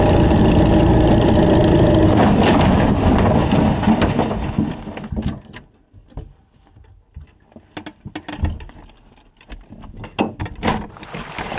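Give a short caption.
Small aircraft's engine and propeller droning steadily, heard from an onboard camera, with the sound shifting a couple of times.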